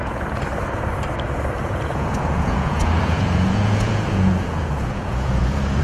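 Cloth rubbing wax over a fibreglass boat cabin top, a steady scrubbing hiss, with a low droning rumble rising under it about halfway through.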